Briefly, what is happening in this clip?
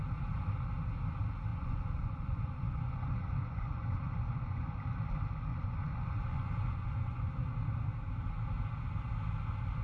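Steady wind rush buffeting a bike-mounted camera's microphone during a fast road-bike descent, mixed with rolling road noise.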